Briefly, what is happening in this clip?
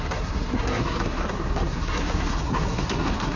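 Massey Ferguson 711 potato harvester at work: a continuous rattling clatter of its moving webs and rotating picking table with soil, stones and potatoes tumbling through, over the low steady run of the tractor engine pulling it.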